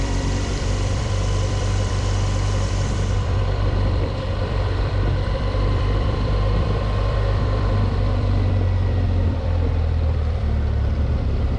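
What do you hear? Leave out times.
Motorcycle engine running steadily on the move, with wind and road noise.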